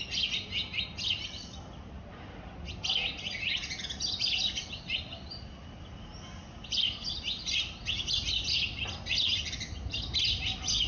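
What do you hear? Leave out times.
House sparrows chirping at their nest.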